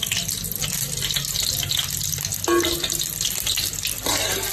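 Cauliflower florets sizzling and crackling in hot oil as they shallow-fry in a kadai, with a single louder knock a little past the middle.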